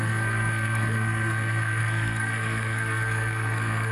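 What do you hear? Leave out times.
RC model plane's motor and propeller running steadily at a high, even level. The pitch steps up or down slightly a few times as the throttle is changed.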